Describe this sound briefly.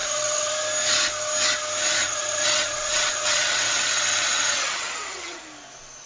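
Dyson DC07 upright vacuum cleaner running, a steady motor whine over the rush of air through its hose, the airflow surging a few times.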